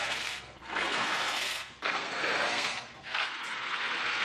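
Dry pasta pouring out of cardboard boxes into pots, a rushing rattle in about four pours with short breaks between.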